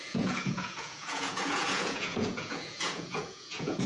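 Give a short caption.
Irregular knocks, clatter and scraping as baking trays and a long wooden peel are worked in a wood-fired bread oven, loading bread for baking.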